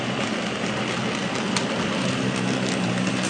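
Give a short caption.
N-scale Kato diesel locomotives running on track.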